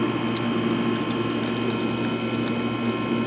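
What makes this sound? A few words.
hum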